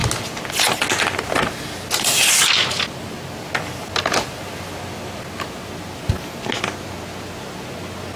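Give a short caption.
Unboxing handling noises: a cardboard gift box is knocked and set down, and a keyboard's plastic bag crinkles, with scattered knocks and rustles.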